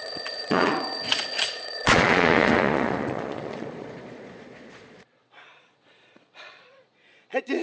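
Alarm clock ringing with steady high tones, cut off about one and a half seconds in by a single loud gunshot. The shot's echo dies away over the next few seconds.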